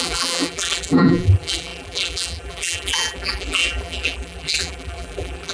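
Chopsticks and spoons clicking and clinking against bowls and a metal serving tray during a meal, in scattered light taps. A short low voice sound, like a murmur, stands out about a second in.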